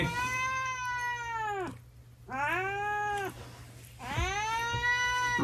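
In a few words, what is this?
cat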